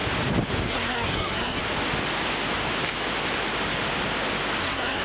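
Steady wind rushing across a camcorder's microphone, a loud even hiss.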